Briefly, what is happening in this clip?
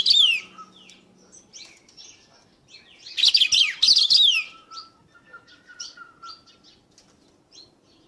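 Caged black-throated saltator (batuqueiro) singing.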